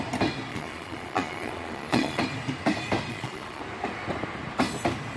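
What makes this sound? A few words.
train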